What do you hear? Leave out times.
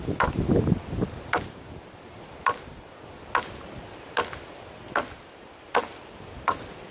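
Hatchet chopping wood.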